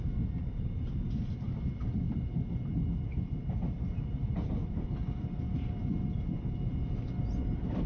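Seoul Subway Line 1 train running at speed, heard from inside the car: a steady low rumble of wheels on rail with a faint steady whine above it and a couple of light clicks over rail joints.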